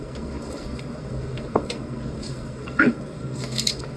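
Soda being sipped through a straw from a can, with a few faint mouth clicks and a swallow about three seconds in, over a steady low hum.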